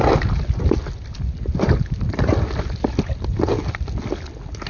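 Chicken pieces being mixed by hand into a thick, wet spice-and-curd marinade: uneven squelching and sloshing with short sharp squishes.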